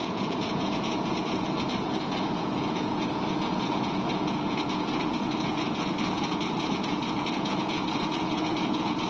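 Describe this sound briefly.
John Deere W70 combine harvester with its 100 hp engine running steadily under load while harvesting rice: a continuous mechanical drone with a steady hum.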